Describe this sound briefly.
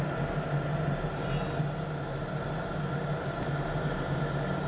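Model 8550 thermoelectric generator's fuel burner running lit: a steady low hum with a rushing combustion noise over it, with no change in level.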